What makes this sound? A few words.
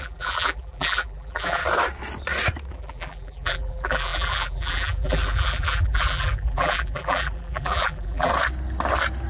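plastering float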